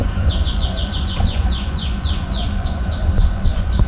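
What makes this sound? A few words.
bird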